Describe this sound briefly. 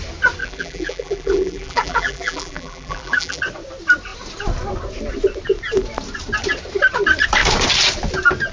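Young Thai game chickens, about three and a half months old, making short calls and clucks.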